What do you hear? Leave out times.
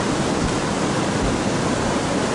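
Steady rush of a rain-swollen creek's flowing water.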